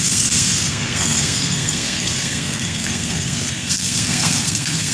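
Food sizzling as it is stir-fried in a pan on a portable gas stove: a steady hiss, with a brief click at the very start.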